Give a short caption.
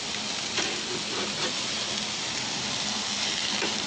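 Burgers frying: a steady sizzle, with a few sharp clicks scattered through it.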